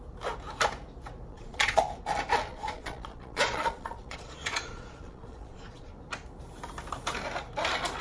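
Irregular plastic clicks and clatter from a 3D-printed foam-dart revolver blaster being worked by hand between shots. Single clicks come a second or so apart, with quicker clusters about one and a half seconds in and near the end.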